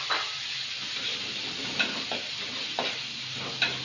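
Spice paste sizzling steadily in hot oil in a wok while a metal spatula stirs it, scraping and knocking against the pan several times. The paste is frying until it turns fragrant and cooked.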